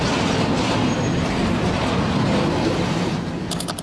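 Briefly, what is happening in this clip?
Freight train rolling past, a steady rumble of wheels on the rails.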